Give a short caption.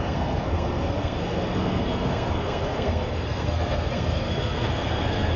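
Semi truck's diesel engine and tyres giving a deep, steady rumble as the tractor-trailer inches through a tight corrugated-steel tunnel, with a faint thin whine running over it.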